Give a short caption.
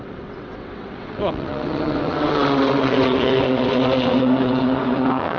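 Race car engine running in a steady hum.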